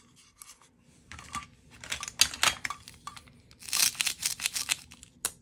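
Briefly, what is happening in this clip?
Toy play-food pieces held together by hook-and-loop strips being cut with a toy plastic knife and pulled apart, giving a series of short rasping tears, with light plastic clicks and taps between them.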